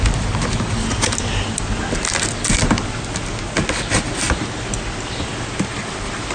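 Cardboard box being handled and its flaps pulled open: scattered rustles, scrapes and crackles, loudest in a short burst a little over two seconds in.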